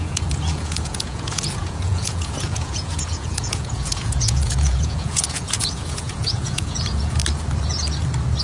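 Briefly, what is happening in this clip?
Scattered small clicks and rustles of leaves being plucked off a ta-ko (Diospyros) bonsai by hand, over a steady low rumble.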